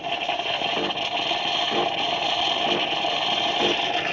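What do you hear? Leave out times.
Anko semi-automatic espresso machine's built-in milk frother running in cappuccino mode: a steady hiss of steam frothing milk drawn from the attached jug and spouting it into the cup.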